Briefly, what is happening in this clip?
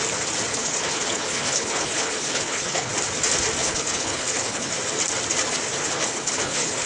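Steady rain falling on grass, weeds and puddles: an even hiss of many fine drops.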